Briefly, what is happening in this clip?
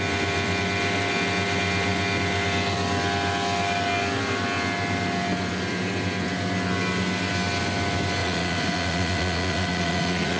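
Danfoss VZH170 variable-speed scroll compressor running at full load, a steady mechanical hum with several whining tones over a hiss. This is the unit with a small leak at the discharge line fitting, which went on to lose all its oil and lock its rotor.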